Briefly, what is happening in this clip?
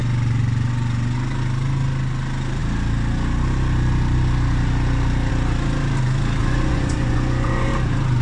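Honda ATV engine running as it rides along a rough forest trail.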